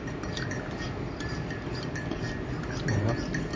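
Metal teaspoon stirring a drink in a ceramic mug, clinking lightly and repeatedly against the sides.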